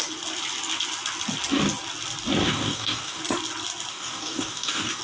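Masala-coated fish pieces shallow-frying in hot oil: a steady sizzle with scattered crackles and pops.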